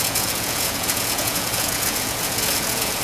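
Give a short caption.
Steady low mechanical hum under a constant hiss, unchanging throughout.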